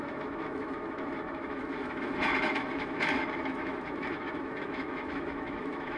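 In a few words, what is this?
tower crane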